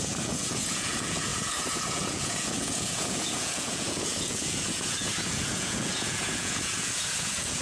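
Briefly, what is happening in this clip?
Beach ambience: a steady hiss of wind and small waves washing on the sand, with gusty low rumble from wind on the microphone.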